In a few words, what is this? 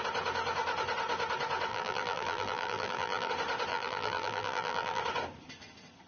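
diesel generator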